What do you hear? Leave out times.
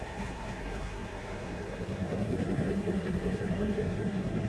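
Mercedes ML63 AMG's twin-turbo V8, Stage 2 tuned to 720 hp, heard at its quad exhaust tips. It starts suddenly and runs with a steady rumble.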